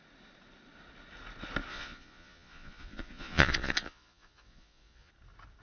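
A snowboard scraping over packed snow, building up and then ending in a fall: a burst of loud knocks and thuds about three and a half seconds in as the rider and board tumble into the snow, then much quieter.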